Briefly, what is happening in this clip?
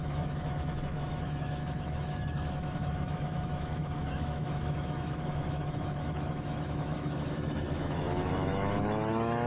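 Small propeller plane's engine heard from the cabin, running at a low steady speed.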